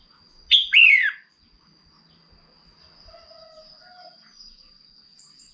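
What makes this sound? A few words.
bulbul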